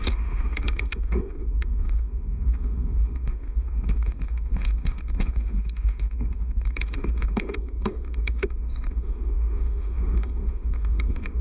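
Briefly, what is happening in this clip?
Mountain bike ridden fast along a dirt forest trail: wind buffeting the camera microphone with a heavy rumble, over tyre noise and frequent clicks and rattles from the bike jolting over bumps and roots.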